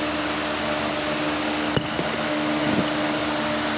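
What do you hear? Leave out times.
Steady mechanical hum and hiss, like a running fan.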